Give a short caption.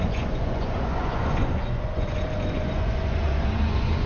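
Electric scooter riding over paved cycle path and crossings: a low rumble of wind and wheels, with the motor's thin whine drifting slightly up.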